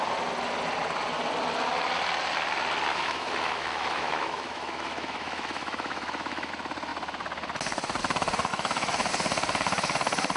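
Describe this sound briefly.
Helicopter running, a loud, steady mix of rotor and turbine noise that starts suddenly after a brief quiet moment and changes abruptly several times between shots.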